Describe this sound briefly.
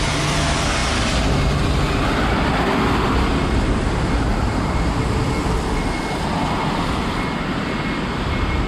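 Steady road traffic noise: a continuous mix of car and truck engines and tyres. A faint, high, short tone repeats through much of it.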